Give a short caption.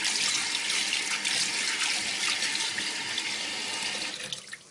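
Kitchen tap running into a bowl of chicken wings in a stainless steel sink, splashing steadily as the wings are rinsed.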